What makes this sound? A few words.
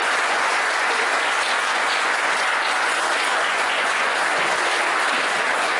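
audience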